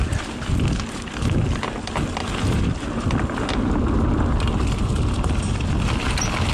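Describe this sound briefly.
Mountain bike ridden fast down a dirt forest trail: a continuous rumble of tyres and frame over the ground, with frequent knocks and rattles as it goes over roots and bumps. A few short high squeaks come and go.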